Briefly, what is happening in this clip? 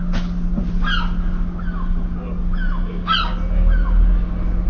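Birds calling outside.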